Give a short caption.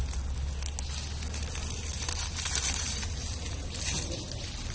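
A burning tinder bundle of dry leaves crackling and rustling as it is handled and set down on the ground.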